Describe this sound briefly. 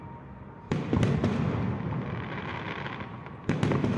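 Aerial fireworks display.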